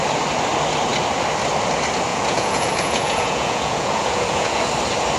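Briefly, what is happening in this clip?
Distant demolition work.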